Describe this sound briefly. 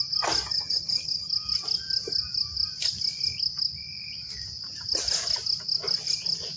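Insects chirping.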